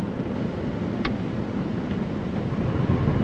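Airflow rushing past the cabin of a de Havilland Beaver gliding with its engine stopped, with one short click about a second in. Near the end, its Pratt & Whitney R-985 radial engine restarts in flight, and a low drone builds and grows louder.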